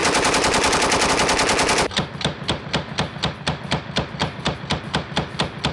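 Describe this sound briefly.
RPD belt-fed light machine gun in 7.62×39 mm firing sustained automatic fire, a rapid even stream of shots.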